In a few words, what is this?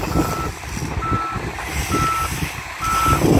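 reversing alarm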